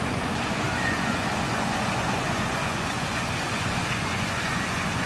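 Steady outdoor background noise: an even hiss with a low rumble and no distinct events.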